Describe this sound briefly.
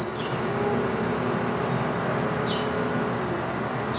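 A flock of cedar waxwings calling.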